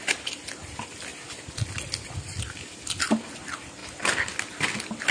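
A child chewing crisp cheese-flavoured puffed snack sticks: soft, irregular crunches and mouth clicks.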